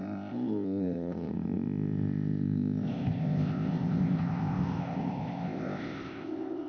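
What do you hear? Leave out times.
Four-stroke 130 cc underbone race motorcycle engines revving hard at high rpm, the pitch rising and falling with the throttle.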